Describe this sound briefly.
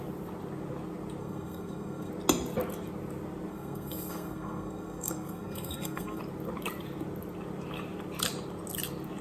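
Eating pancit canton instant noodles with a fork: chewing and slurping of noodle strands, with a few short clicks of the metal fork against the ceramic bowl, over a steady low hum.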